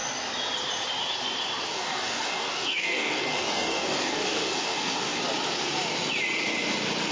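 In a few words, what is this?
bird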